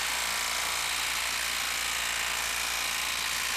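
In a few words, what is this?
impact driver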